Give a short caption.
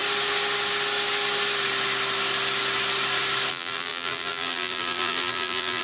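A 3536 brushless outrunner motor spinning an 8x6 three-blade propeller runs at high throttle with a loud whine and propeller rush, along with a thin steady high-pitched whine. Its pitch drops in several steps as the throttle is stepped down.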